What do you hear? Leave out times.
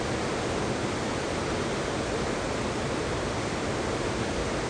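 Torrent of floodwater rushing out of the Ladybower Reservoir plughole spillway's arched stone outlet tunnel into the basin below, a steady loud rush. The reservoir is full and overflowing down the spillway.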